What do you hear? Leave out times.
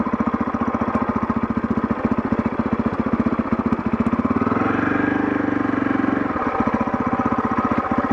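KTM 640 Adventure's single-cylinder engine running while riding, with wind and road noise; the engine note shifts a few times as the speed changes.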